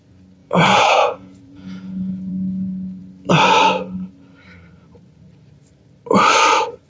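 A man exhaling hard in time with dumbbell chest press reps: three breaths about three seconds apart.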